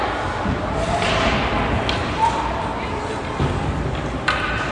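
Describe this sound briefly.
Ice hockey rink sound: scattered distant shouting voices, with sharp clacks and thuds of sticks and puck on the ice and boards.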